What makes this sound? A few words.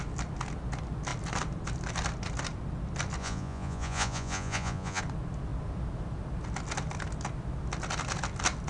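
Rubik's cube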